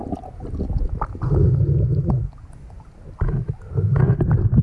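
Muffled water gurgling and sloshing against an underwater camera housing as a spearfisher brings a speared fish up to the surface, in two loud low surges with scattered clicks.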